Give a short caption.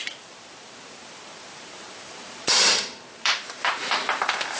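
Umarex Colt Single Action Army .45 CO2 BB revolver firing steel BBs.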